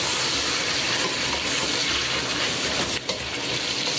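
Chicken pieces, red peppers and cubed potatoes sizzling in hot olive oil in a stainless steel pot as a wooden spoon stirs them. The sizzle is steady, dipping briefly about three seconds in.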